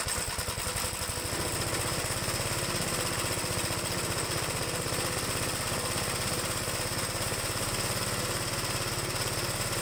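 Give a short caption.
1969 Gravely L tractor's single-cylinder engine, strap-started on choke at about half throttle, catches at once and runs fast and steady. It has no governor, so the throttle alone holds its speed.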